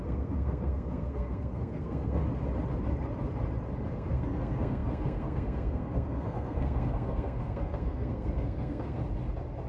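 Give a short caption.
C11 steam locomotive hauling a train of passenger coaches, running steadily past.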